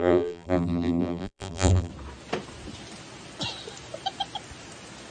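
A dog howling, a long held whine that ends about half a second in, followed by a shorter, lower cry. About two seconds in there is a single thump, then a low background with a few faint, short chirps.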